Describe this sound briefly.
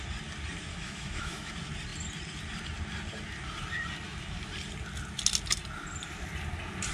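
Steady outdoor background noise with a low rumble on an action camera's microphone.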